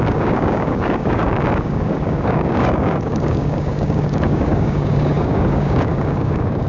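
Motorcycle engine running at a steady cruising speed, heard from the moving bike, with wind noise rushing over the microphone.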